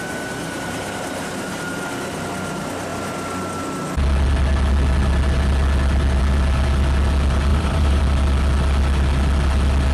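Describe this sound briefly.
Eurocopter AS350 helicopter's single turboshaft engine and rotor.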